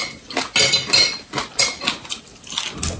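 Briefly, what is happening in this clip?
Cutlery and dishes clinking at a meal table.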